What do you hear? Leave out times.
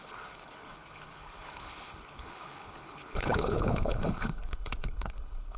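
Lake water lapping and trickling faintly around a trout held in the shallows.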